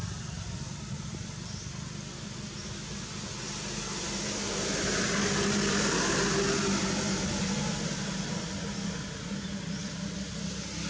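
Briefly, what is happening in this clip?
A motor vehicle passing.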